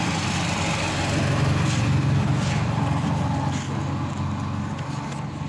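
An engine running with a steady low hum, growing quieter over the last few seconds.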